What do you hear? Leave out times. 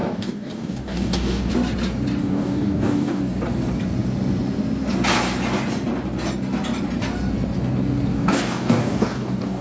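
Hydraulic excavator's diesel engine running steadily, its pitch shifting with hydraulic load, as the demolition shear attachment cuts and crushes scrap metal roo bars. Several sharp metallic cracks and clanks come through when the jaws bite through the metal.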